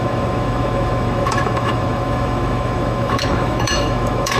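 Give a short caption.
A few sparse, light metallic clicks of a tool and parts being worked on a 4L60E automatic transmission case as a fastener is snugged down by hand, over a faint steady hum.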